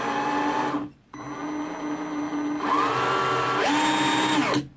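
Einhell TE-CD 18/40 cordless drill-driver running free with a twist drill bit in its chuck: it whines for about a second, stops briefly, then runs again as the trigger is squeezed further, its whine rising in two steps before it stops near the end. The bit is being spun without load to check whether the chuck runs true.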